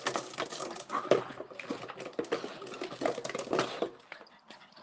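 Plastic bottle clattering and scraping over stone paving slabs as a puppy chases and bats it with paws and mouth: a quick, irregular run of sharp clicks and knocks that dies down about four seconds in.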